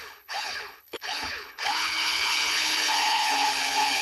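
Small electric screwdriver driving a screw into a plastic appliance housing: three short bursts of the motor whirring up and down, then a steady run of about three seconds whose pitch drops slightly partway through.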